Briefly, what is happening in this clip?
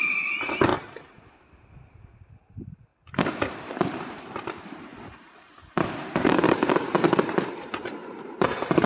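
Aerial fireworks display.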